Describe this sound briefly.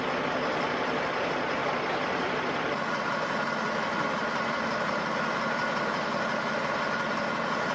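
A heavy truck engine idling steadily.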